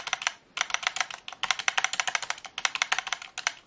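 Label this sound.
keyboard stabilizer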